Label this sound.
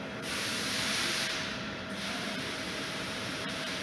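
compressed air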